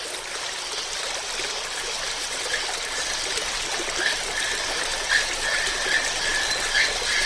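Waterfall: a steady rush of falling water, an even hiss with little low rumble.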